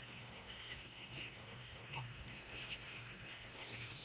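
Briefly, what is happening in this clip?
Loud, steady, high-pitched insect chorus shrilling without a break.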